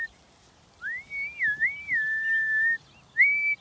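A person whistling a tune: a note trailing off at the start, then after a short pause a rising phrase with wavering notes that settles into a long held note, and a short note near the end.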